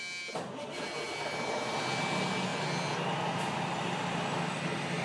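Fire truck's diesel engine running loudly, heard from inside the cab, over a broad rushing noise; a steady low engine drone builds up about one and a half seconds in.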